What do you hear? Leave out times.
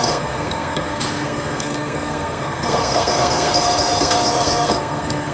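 Valve seat cutting machine running its cutter on the valve seats of a diesel cylinder head, a stage of valve seat resurfacing. It runs with a steady whir in three spells.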